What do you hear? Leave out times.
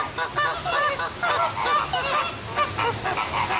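A large flock of flamingos calling.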